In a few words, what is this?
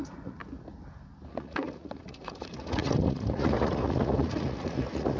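pigeon wings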